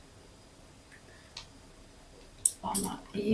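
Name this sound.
whisper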